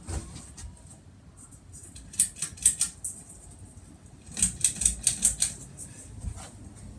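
Harbor Breeze Caratuk River 52-inch ceiling fan running with a steady hum, broken by two bursts of rapid clicking and rattling, about two seconds in and again near five seconds, as its pull chain is tugged.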